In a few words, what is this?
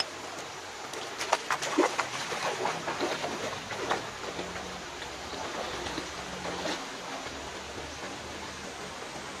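river water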